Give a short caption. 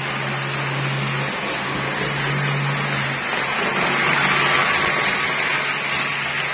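HO-scale model train running on the layout's track.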